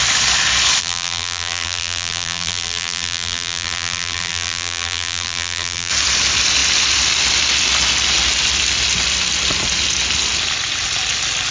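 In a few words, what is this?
frying chicken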